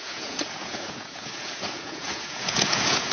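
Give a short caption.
Ferns, grass and scrub rustling and crackling against clothing and the camera as people push through dense vegetation on foot, in irregular swishes and crackles.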